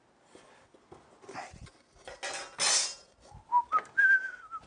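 Wooden knocks and a clatter as a board and a large steel square are handled and set down on a workbench. Near the end a man whistles a short note that slides up and then wavers on one pitch.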